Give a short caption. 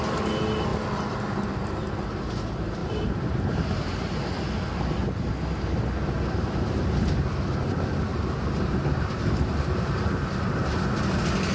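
Steady road, wind and engine noise inside a car cabin at high highway speed. A held tone at more than one pitch sounds in stretches over it.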